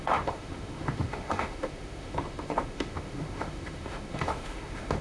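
Flathead screwdriver tip clicking and scraping against the metal clips of a Filofax planner's ring mechanism as they are pried up: a faint scatter of small, irregular clicks.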